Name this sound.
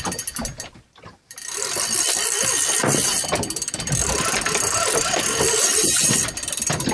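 fishing reel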